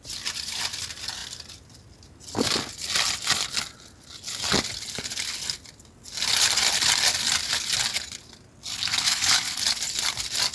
Sound effects > Natural elements and explosions
Dry Leaf Rustling
This is just a dead branch I found outside and took the time to record the movement of.
Blowing, Crackling, Dry, Field, Foley, Leaves, Nature, Rustliung, Trees, Wind